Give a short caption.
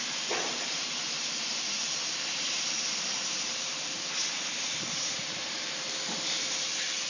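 Steady loud hiss of a hot-air PVC seam-welding machine blowing hot air as the red PVC panels of an inflatable boat are fed through its rollers.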